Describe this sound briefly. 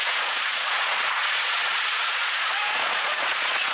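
Jet dragsters' turbine engines heard from behind in their exhaust blast: a loud, steady rushing roar with crackling.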